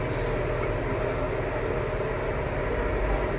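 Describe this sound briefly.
Milk being poured into an aluminium pot on a gas stove: a steady pour, with a low hum underneath.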